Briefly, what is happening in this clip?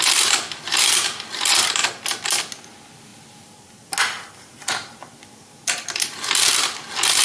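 Monroe Model K mechanical calculator in use with its casing off. First several keys are pressed with sharp clicks.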